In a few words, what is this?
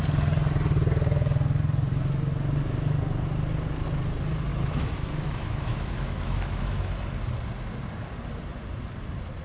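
vehicle engine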